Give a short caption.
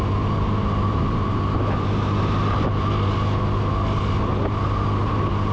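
Motorcycle engine running steadily at cruising speed with wind noise over the microphone and a steady whine on top.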